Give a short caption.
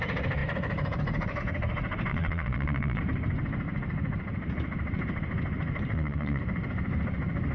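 Oil-fired 9-inch-gauge live steam locomotive running under way with its train.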